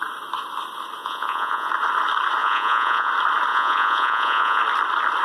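Applause from many people clapping, a dense steady clatter that builds over the first couple of seconds and then holds.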